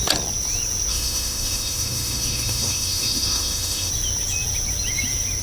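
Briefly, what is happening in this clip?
Steady high-pitched insect drone.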